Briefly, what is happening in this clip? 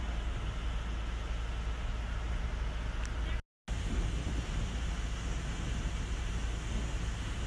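Small passenger boat under way on open water.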